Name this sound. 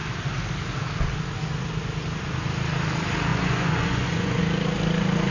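vehicle engine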